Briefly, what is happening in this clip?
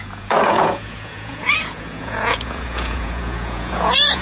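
Domestic cats meowing: about five short meows, each rising and falling in pitch.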